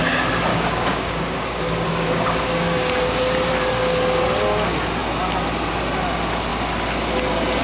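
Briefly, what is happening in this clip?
Link-Belt 210 hydraulic excavator's diesel engine running under load as it tears apart a wood-frame house, with timber cracking and splintering.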